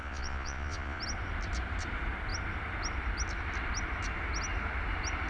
Am Sandhaus, Berlin Buch - European stonechat (Schwarzkehlchen)
near Moorlinse pond, two or more European stonechat (deutsch: Schwarzkehlchen) calling in the meadows, among others. noise of the nearby Autobahn, a train is passing by in the distance
(Sony PCM D50, Primo EM172)
Deutschland, 28 June 2020